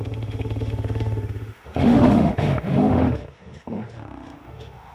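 A pair of African lions mating: a long, steady growl for nearly two seconds, then two loud snarls from the pair as the lioness turns on the male at the end of copulation, and a shorter snarl about four seconds in.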